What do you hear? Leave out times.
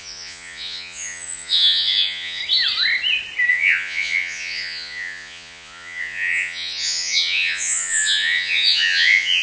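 Outdoor birdsong: several birds chirping and singing in overlapping bouts of short rising and falling notes.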